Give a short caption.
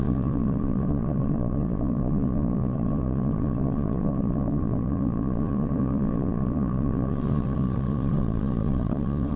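Wind rushing over a moving bicycle-mounted action camera's microphone, with tyre noise on the road.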